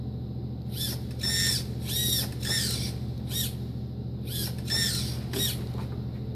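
Two runs of short, high-pitched squeaky chirps over a steady low hum. Each chirp rises and falls in pitch, and the runs come about half a second in and again around four seconds in.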